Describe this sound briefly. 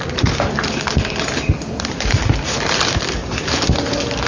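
Blue plastic courier pouch crinkling and crackling as hands work it open, with many irregular sharp crackles.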